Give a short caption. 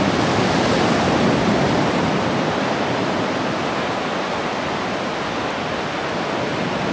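Small sea waves breaking and washing up a sandy beach.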